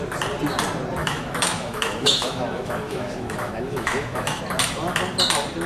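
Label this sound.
table tennis ball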